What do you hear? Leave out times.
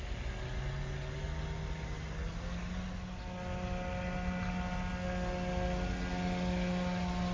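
Motors of a radio-controlled scale model catamaran ferry running over a steady rushing background.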